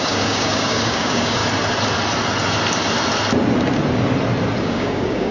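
Rain sound played as a sleep aid: a steady hiss of falling rain. A little more than halfway through, its higher part drops away and it goes duller.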